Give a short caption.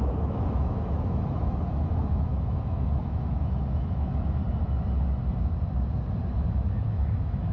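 Calgary C-Train light rail car running along the track: a steady low rumble heard on board.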